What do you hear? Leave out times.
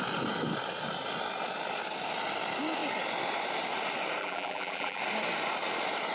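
Optimus 8R pressurised petrol stove's burner running steadily under a moka pot, an even rushing noise with no change in pitch.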